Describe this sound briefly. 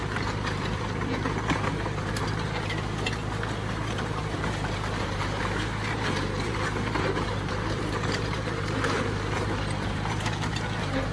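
Heavy earthmoving machine's diesel engine running at a steady pitch, a low drone with clattering and rattling over it.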